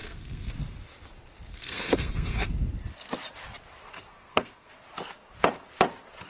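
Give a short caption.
A large kitchen knife chopping a bunch of fresh herbs on a wooden cutting board.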